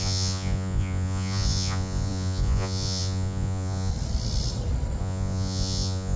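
Insects buzzing, a high chorus that swells and fades about every second and a half, over a steady low rumble with a few faint clicks.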